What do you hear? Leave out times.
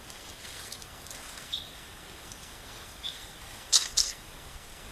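Split kindling sticks clicking and knocking against each other as they are laid by hand onto a small fire just lit from wood shavings.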